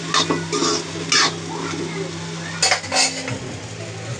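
A metal spatula scraping and clinking against a metal kadai while stirring sliced bitter gourd and onions frying in a light sizzle. There are about four sharp scrapes, unevenly spaced, and a faint steady hum stops a little before the end.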